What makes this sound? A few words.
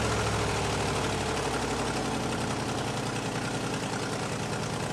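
truck engine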